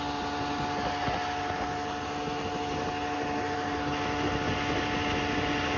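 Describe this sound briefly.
Motorboat engine running steadily as the boat tows a tube, a steady hum over the rush of wind and water, broken by a few brief gaps.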